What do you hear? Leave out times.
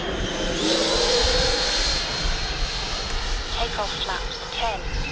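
Electric ducted fan of a 90mm F-22 model jet flying by, a high thin whine.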